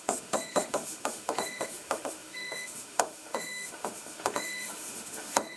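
Stylus tapping and scraping on the glass of an interactive touchscreen display while a word is handwritten, a quick run of clicks and strokes. A short high beep sounds about once a second.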